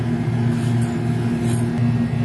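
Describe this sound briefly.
Steady low electrical hum, like a household appliance motor running.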